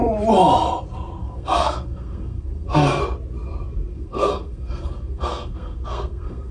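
A man's strained groan, falling in pitch, trails off just under half a second in, followed by a string of short, hard breaths that come quicker toward the end: the effort of squatting with a dumbbell held at the chest.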